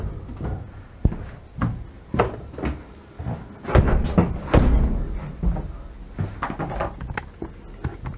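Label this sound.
locomotive cab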